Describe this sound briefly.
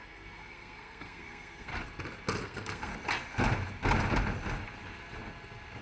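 A Terberg bin lift on a Dennis Elite 6 refuse truck tips wheelie bins into the hopper.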